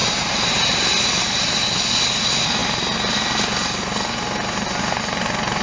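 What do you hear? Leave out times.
Aérospatiale SA 365F Dauphin 2 helicopter running on the ground before takeoff, its two Turboméca Arriel 2C turboshafts driving the turning main rotor. A steady rotor beat and engine rush.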